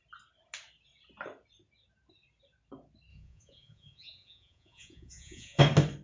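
Steel kitchen containers and utensils being handled on a shelf: a few light clicks and knocks, then one much louder clatter about five and a half seconds in.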